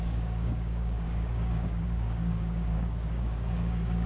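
Outboard motor on a small aluminium dinghy running steadily under way, a constant low drone heard from inside the boat.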